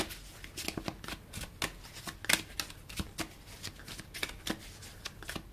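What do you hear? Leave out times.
Tarot cards being shuffled and handled: soft, irregular flicks, taps and slides of card on card.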